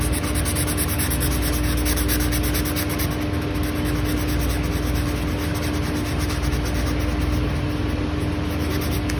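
Felt-tip marker scratching rapidly back and forth on paper, colouring in a shape with quick short strokes, over a faint steady hum. The scribbling stops shortly before the end.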